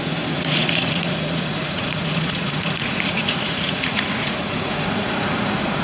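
Plastic bags of parts being handled: light crinkling and scattered small clicks, with one sharp click just under half a second in, over a faint steady hum that fades about two and a half seconds in.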